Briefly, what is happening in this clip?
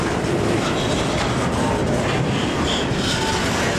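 Container freight train wagons rolling past at very close range: a steady, loud rumble of steel wheels on rail, with clickety-clack over the rail joints.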